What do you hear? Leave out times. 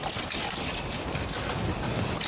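Wood being handled inside a brick wood-fired oven as it is readied for a fire: scattered light knocks, scrapes and crackles of sticks and timber.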